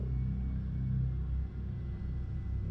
Rubbing Glances - Visit #4
Construction site of the old Military base Molitor
Nancy, France